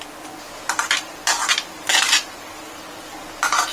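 Chopped onion and tomato pushed off a plastic plate into a glass bowl of Kurkure: four short bursts of clattering and tapping as the pieces drop and the plate knocks on the bowl.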